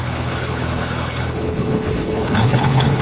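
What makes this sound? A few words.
electric motor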